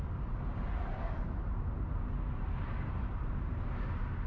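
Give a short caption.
Steady road noise of a car being driven, heard from inside the cabin: a continuous low rumble of tyres and engine.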